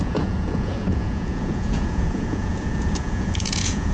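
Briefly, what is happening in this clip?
Screwdriver working the screws of a fire alarm control panel's metal faceplate.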